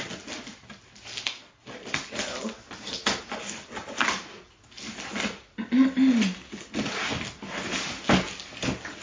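Scissors cutting along packing tape on a cardboard box, a string of short scratchy strokes with the tape crackling and the cardboard scraping, then the box flaps being pulled apart.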